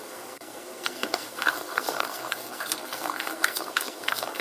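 Metal spoon beating cream cheese in a plastic tub: quick, irregular clicks and scrapes of the spoon against the plastic, starting about a second in.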